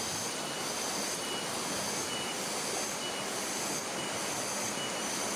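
Shallow stream rushing steadily over rocks, with a faint, short high chirp repeating about once a second.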